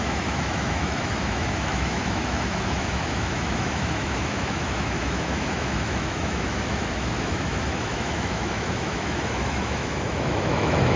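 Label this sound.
rushing water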